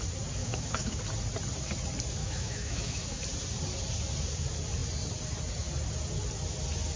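Steady outdoor background hiss with a low rumble underneath and a few faint ticks.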